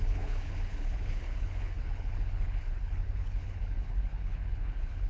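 Steady low rumble of a container ship passing close by in the harbour channel. The last of its horn blast dies away right at the start.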